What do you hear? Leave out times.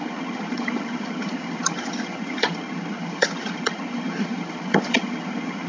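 Trading cards in hard plastic toploaders being handled and stacked: about ten sharp plastic clicks and taps at irregular intervals.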